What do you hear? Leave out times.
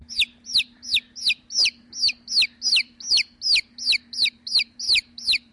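Newly hatched chicks peeping.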